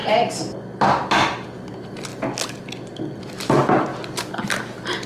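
An egg being cracked over a stainless-steel mixing bowl: a few sharp taps and knocks of shell, with the crunch of the shell breaking, the loudest a little before four seconds in.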